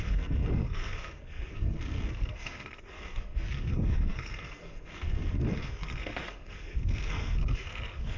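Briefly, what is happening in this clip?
Trikke carving scooter's wheels rolling on the concrete of an empty pool bowl.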